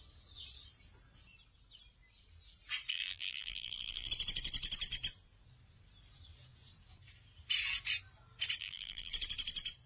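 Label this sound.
woodpecker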